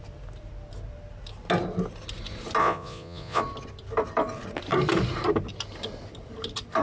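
Sharp clicks and knocks of hands working a spark plug lead onto its plug in a Mercedes A150 engine bay, about six irregular clicks starting about one and a half seconds in, a few with a brief ring.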